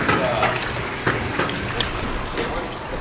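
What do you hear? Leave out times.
Footsteps and a dog's paws tapping on an aluminium marina gangway: a run of light, irregular taps over outdoor ambience.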